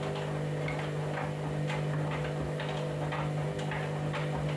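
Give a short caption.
Candy Grand'O Vita front-loading washing machine turning its drum in a wash tumble.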